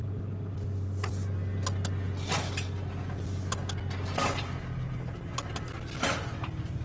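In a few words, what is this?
truck engine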